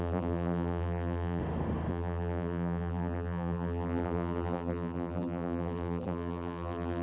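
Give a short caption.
Komatsu D155A crawler bulldozer's diesel engine running steadily with a constant deep hum.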